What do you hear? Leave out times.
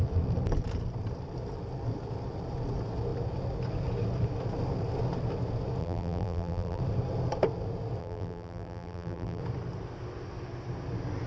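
Wind buffeting the microphone of a GoPro Session camera on a moving bicycle, heard as a fluctuating low rumble, with road noise from the ride on asphalt.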